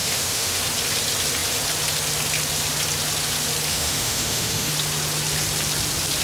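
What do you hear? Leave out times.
Heavy rain pouring down steadily in a severe thunderstorm.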